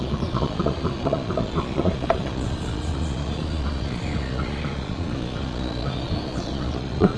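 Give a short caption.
Howler monkeys calling.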